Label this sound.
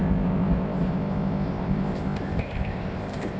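train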